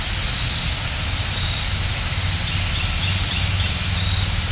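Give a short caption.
Outdoor countryside ambience: a steady low rumble of wind on the microphone, a constant high-pitched drone, and scattered faint bird chirps.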